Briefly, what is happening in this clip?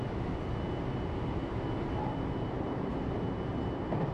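JR 223-series electric train running along the line, heard from the driver's cab: a steady rumble of wheels on rail, with a faint high whine slowly rising in pitch and a couple of short knocks from the track.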